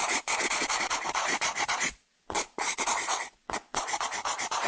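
Pencil scratching on paper in quick writing strokes. The strokes come in several runs broken by short pauses.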